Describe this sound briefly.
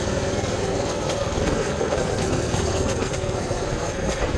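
Baja 200cc motorbike's single-cylinder four-stroke engine running at a fairly steady pace while riding over rough grass, with the bike knocking and rattling over the bumps.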